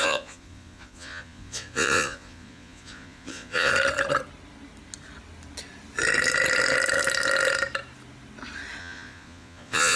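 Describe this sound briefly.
A woman belching over and over.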